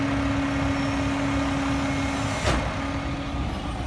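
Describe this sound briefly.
Rear-loader garbage truck's diesel engine running steadily.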